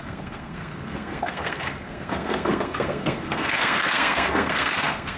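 Rustling and handling noises from rummaging through a bag, with louder bursts of rustling about two-thirds of the way in and again at the very end.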